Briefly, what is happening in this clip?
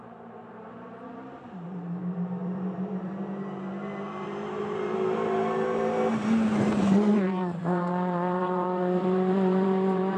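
Kia Picanto rally car driven hard on a tarmac stage.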